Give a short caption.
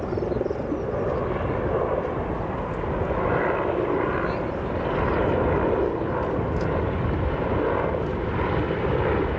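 German Army CH-53G heavy transport helicopter's rotors and turbine engines running steadily.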